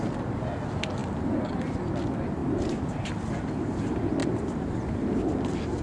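Outdoor ambience of indistinct, murmured voices from people nearby, with a few sharp clicks scattered through it.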